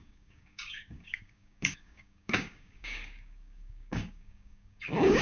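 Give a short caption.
Packing sounds from a canvas duffel bag.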